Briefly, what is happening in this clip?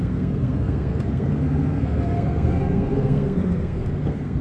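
Running sound inside a Hino Blue Ribbon City Hybrid city bus on the move: a steady low drone.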